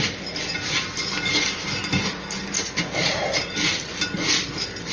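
Crushed crisps crunching and crackling as chicken pieces are rolled in them by hand in a ceramic bowl, in irregular rustles with light knocks against the bowl.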